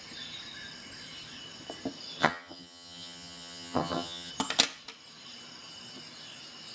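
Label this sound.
pocket knife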